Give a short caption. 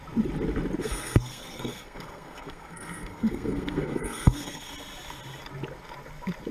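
Scuba breathing heard underwater through a diver's regulator.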